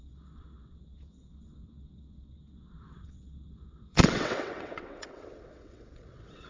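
A single-shot lever-action Ithaca .410 shotgun fires once about four seconds in: one sharp, loud report whose echo dies away over a second or so. A short sharp click follows about a second later.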